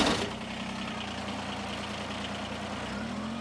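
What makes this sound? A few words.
tractor engine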